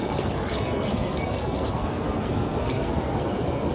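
River rapids rushing steadily below a dam, an even hiss of moving water, with a brief light click and a few faint high chirps about a second in.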